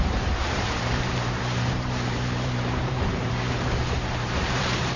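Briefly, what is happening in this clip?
Tohatsu 9.8 two-stroke outboard running at a steady pitch through whitewater rapids, under the rush of breaking waves and wind on the microphone.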